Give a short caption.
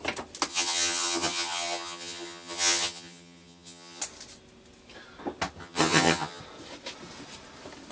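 Freshly CNC-cut acrylic (Perspex) sheet and its offcuts being lifted and handled on the machine's wooden bed: irregular rustling and scraping, with sharp clicks and knocks of plastic on wood and metal.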